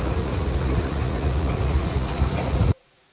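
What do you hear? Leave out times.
Wind buffeting the microphone.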